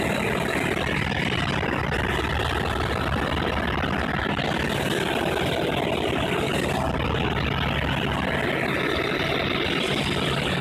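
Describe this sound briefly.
Helicopter in flight, heard from inside the cabin: the engine and rotor make a loud, steady drone with a constant low hum.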